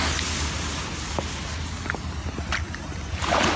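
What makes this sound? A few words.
firework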